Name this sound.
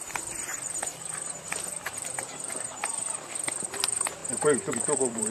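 insect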